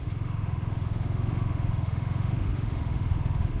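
Yamaha R15 V3's single-cylinder engine running steadily under the rider, a low, even pulsing with a faint whine above it.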